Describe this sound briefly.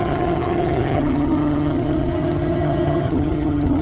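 Honda CBR600RR's inline-four engine running at high revs under way, its pitch drifting slowly with the throttle and dipping briefly several times, over steady wind rush.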